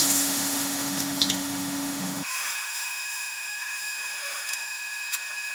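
Batter-coated baby corn pakoras going into hot oil in a kadhai: a loud burst of sizzling as the pieces hit the oil, settling into the steady bubbling hiss of deep-frying.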